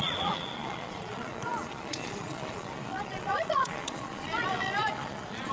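Scattered, fairly distant voices calling out across an open-air youth football pitch, over a steady outdoor background hiss, with a few faint knocks.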